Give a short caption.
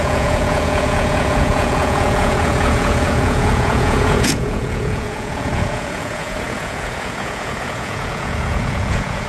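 Mercedes-Benz SK tractor unit's V8 diesel engine idling steadily.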